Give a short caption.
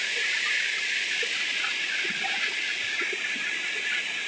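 Waterfall water rushing and splashing over sloping rock, a steady hiss.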